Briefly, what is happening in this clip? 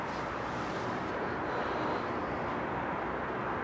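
Flames burning over a plastic toy tractor: a steady rushing noise with scattered sharp crackles and pops.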